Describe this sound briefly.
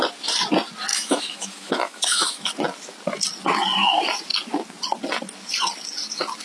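Dense, irregular crunching and crackling of frozen shaved ice coated in matcha powder as it is squeezed into a ball in a gloved hand and bitten.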